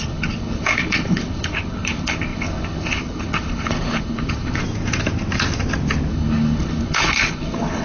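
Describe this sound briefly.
Small plastic makeup cases and a lipstick tube being handled and clicked, with scattered light clicks and taps.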